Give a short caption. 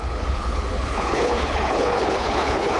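A Sotetsu 9000 series electric train passing close by, with a steady rolling rumble of wheels on rail and a faint whine underneath.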